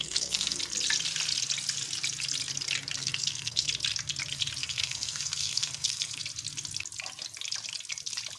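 Besan-batter-coated fish pieces frying in hot oil in a karahi: a steady crackling sizzle with many small pops.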